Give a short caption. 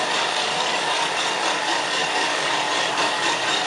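Metal lathe running, with a boring bar cutting the gudgeon-pin bore in the small end of a connecting rod turning on the faceplate. The steady machine noise holds an even level throughout.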